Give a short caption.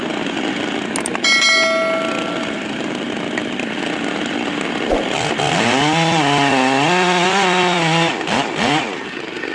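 Chainsaw cutting into a tree trunk.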